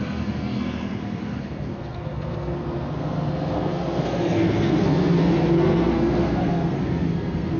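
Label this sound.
road traffic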